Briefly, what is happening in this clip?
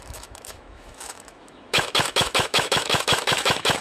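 Airsoft rifles firing on full auto in several bursts of rapid, evenly spaced shots. In one longer burst the shots come so fast they blur into a continuous buzz.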